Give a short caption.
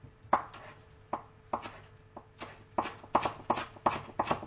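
Cleaver chopping green herbs on a wooden cutting board.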